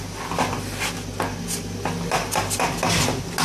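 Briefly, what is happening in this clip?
Hands pressing and patting a buttery crushed-biscuit crumb base into a metal springform pan, giving scattered soft taps and knocks against the pan, over a low steady hum.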